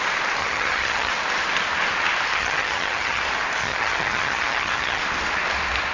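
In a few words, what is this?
audience applause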